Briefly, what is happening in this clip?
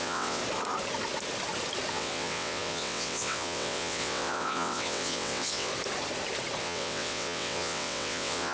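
Shallow stream trickling steadily, with scattered drips and a few splashes as water is scooped by hand from a hole dug in the muddy bank.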